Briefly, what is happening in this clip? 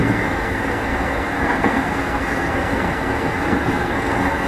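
Running sound inside a Meitetsu 1000 series electric motor car: a steady rumble of motors, gears and wheels on the rails, with wheels clacking over rail joints.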